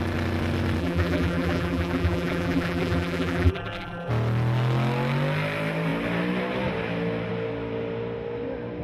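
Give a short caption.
Twin-turbo 548 cubic-inch big-block Chevy V8 of a drag-racing Chevrolet Malibu, loud and holding a steady pitch.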